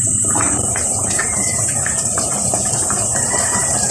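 Beef caldereta stew simmering in a wide pan, bubbling with scattered small pops, under a steady high-pitched chirring.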